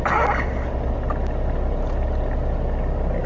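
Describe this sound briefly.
Steady low rumble of a car's engine and tyres, heard from inside the cabin while driving.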